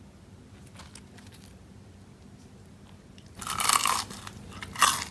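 Crunching of a crisp, deep-fried battered egg crust: a few faint crackles, then several loud crunches starting about three and a half seconds in.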